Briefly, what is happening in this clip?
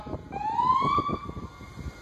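Police SUV siren giving short rising and falling whoops, mixed with horn blasts.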